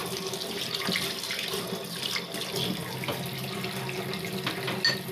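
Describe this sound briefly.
Water running steadily from a kitchen tap into a stainless steel sink, with a steady low tone under the rush.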